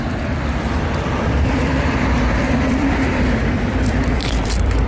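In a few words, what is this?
dry grass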